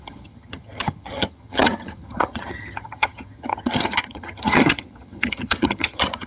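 Scattered clicks and knocks of a small Yuasa motorcycle battery being lifted and pulled out of a Honda Lead 90 scooter's battery compartment, hard plastic knocking against the compartment, with two louder knocks about a third and two-thirds of the way through.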